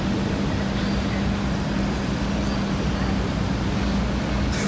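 Steady drone of a Sydney ferry's engine, a constant low hum over a wash of background noise, with a brief hiss near the end.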